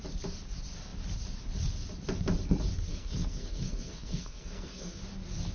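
Handheld eraser wiping a whiteboard in quick repeated back-and-forth strokes, with a few light knocks partway through.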